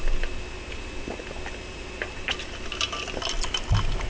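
A few faint scattered clicks and light knocks as someone drinks from a bottle and puts it down, over a low steady room hum.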